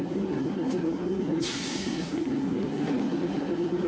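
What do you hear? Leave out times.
Neoplan AN440LF-ETB electric trolley bus in motion, heard from inside the passenger cabin: a steady electric drive whine over road and body noise.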